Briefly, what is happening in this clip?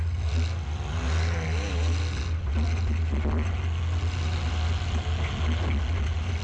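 Demolition derby car's engine running loud and close, a heavy steady drone with its pitch wavering as the revs rise and fall.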